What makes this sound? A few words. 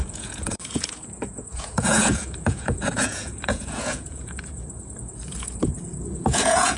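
kitchen utensils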